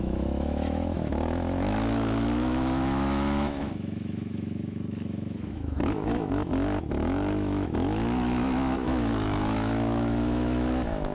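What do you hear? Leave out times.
Yamaha Raptor 700R quad's single-cylinder engine running hard on the throttle, its pitch climbing and dropping back again and again.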